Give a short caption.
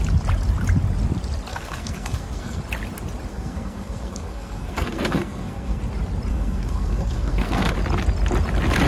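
Shallow stream flowing steadily, with several brief splashes and sloshes of water as fish are picked out of a cast net lying in the water.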